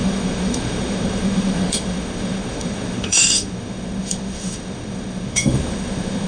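Light metallic clinks and clicks from a metal rod being slid out of small aluminum brackets and handled: about five short sharp contacts, the loudest a brief rattle about three seconds in.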